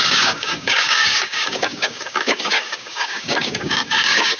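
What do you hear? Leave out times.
Chickens clucking in a run of short bursts.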